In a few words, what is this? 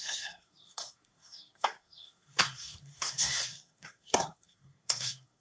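cat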